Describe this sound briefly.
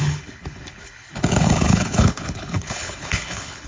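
Cardboard packaging being handled and opened: flaps rubbing and scraping, and an inner box sliding out of the outer carton.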